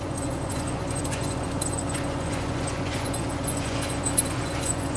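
Two Siberian huskies pulling a kicksled along a snowy trail. Faint light ticks and jingling sit over a steady low hum, with one sharper click a little past halfway.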